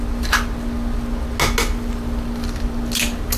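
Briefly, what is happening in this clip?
Eggs being cracked open by hand over a glass mixing bowl: a few sharp cracks and crunches of eggshell.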